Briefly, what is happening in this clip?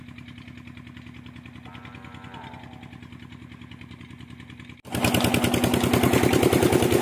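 An irrigation pump engine runs steadily with an even throb.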